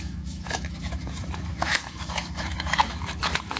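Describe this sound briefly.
Small cardboard blind box being handled and its flap pried open, with a string of small clicks and scrapes.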